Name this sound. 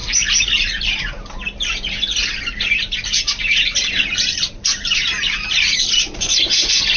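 budgerigar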